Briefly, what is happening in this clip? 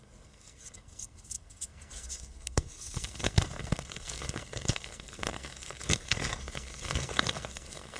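Hard-pressed black iron oxide blocks being crushed: crunching and crackling as they break into dusty powder.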